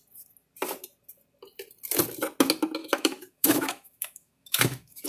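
Screwdrivers prying open the plastic case of a Gallagher M1500 electric fence energizer: a string of sharp clicks and clacks of plastic catches and metal tools, with a few louder knocks as the case comes apart.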